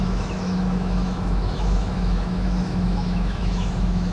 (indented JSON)
{
  "title": "Piazza della Pace, Sassoleone BO, Italy - Sassoleone Piazza della pace ambience",
  "date": "2019-04-24 16:20:00",
  "description": "Sassoleone Piazza della pace ambience, recorded with a Sony PCM-M10",
  "latitude": "44.26",
  "longitude": "11.48",
  "altitude": "438",
  "timezone": "Europe/Rome"
}